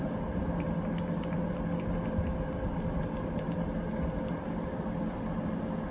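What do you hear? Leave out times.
Airbrush air compressor running with a steady low hum, with a few faint light ticks as a wooden stick stirs acrylic paint in a small glass jar.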